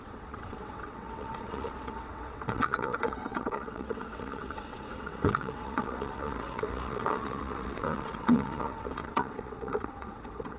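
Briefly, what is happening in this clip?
Wind rushing past a camera mounted on a hang glider in flight, with irregular sharp clicks and knocks on top, typical of the sail and rigging being jostled in rough air.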